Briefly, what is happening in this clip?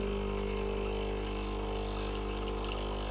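Breville Barista Express's vibratory pump running with a steady buzzing hum as it pushes a single shot of water through the group head, dispensing the factory-default single-shot volume after a reset.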